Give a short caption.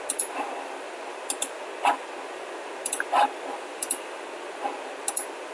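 Computer mouse buttons clicking.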